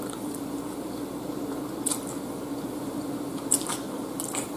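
Wet mouth sounds of someone eating spaghetti up close: chewing and slurping noodles, with a few short sharp smacks about two seconds in and near the end, over a steady low hum.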